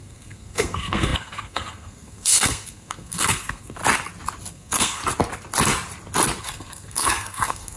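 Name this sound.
slime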